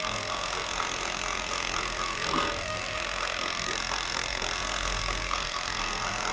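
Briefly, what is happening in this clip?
Cordless Heiniger dog clipper running with a steady hum as it shaves a Bernese mountain dog's paw pads. A few brief knocks and thumps break in along the way.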